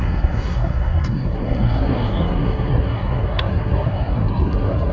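Steady low outdoor rumble, with two light clicks about a second in and again near three and a half seconds in.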